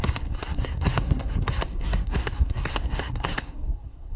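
Airsoft rifle firing a rapid string of sharp snapping shots, about five or six a second, that stops a little before the end.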